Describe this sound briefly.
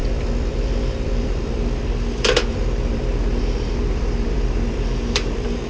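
Air-conditioning outdoor condensing unit running, its compressor and condenser fan humming steadily, with a few brief clicks from handling. The compressor is running again after tripping on thermal overload, a trip the technician puts down to a failed hard-start kit.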